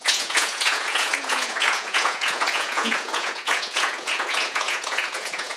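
A small audience applauding, breaking out a moment in and keeping on steadily with many quick overlapping claps.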